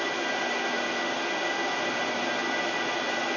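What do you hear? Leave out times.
Cooling fans of an Apple Xserve RAID and an Xserve 2008 server running at high speed: a steady loud whir with a constant high whine in it.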